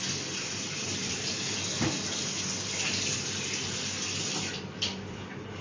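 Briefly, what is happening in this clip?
Bathroom tap running steadily into a washbasin while a child rinses with cupped hands under the stream.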